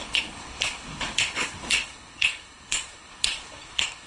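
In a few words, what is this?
finger snap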